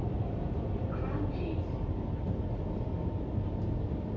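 Kawasaki C151 MRT train running at speed, heard from inside the motor car: a steady rumble of wheels on rail with a faint motor whine.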